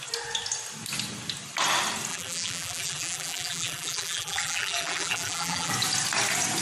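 Sliced onions sizzling and crackling in hot oil in an aluminium pot, stirred with a slotted spoon, as the oil for a tadka is heated. The sizzle jumps suddenly louder about one and a half seconds in, as more onion goes into the oil, and steps up again about four and a half seconds in.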